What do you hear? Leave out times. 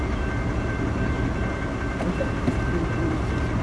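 Approaching Norfolk Southern diesel freight train rumbling low and steady.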